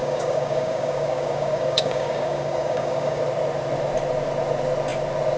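Steady low hum and hiss of a quiet room picked up by a desk microphone, with five faint computer-mouse clicks, the sharpest about two seconds in.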